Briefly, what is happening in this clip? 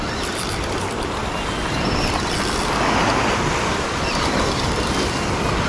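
Ocean swell washing and breaking against the rocks, with wind buffeting the microphone.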